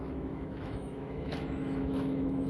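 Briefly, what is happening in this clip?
A truck engine running steadily.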